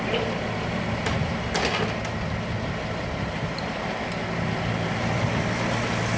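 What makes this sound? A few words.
crane truck engine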